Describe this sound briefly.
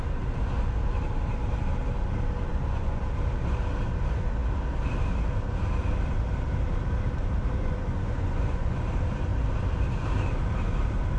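Semi-truck driving on the highway: a steady low rumble of engine and road noise with a faint even hum above it, unchanging throughout.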